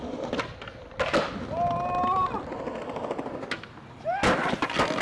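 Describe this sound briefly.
Skateboard wheels rolling on concrete, broken by several sharp cracks of the board popping and slamming down on landings.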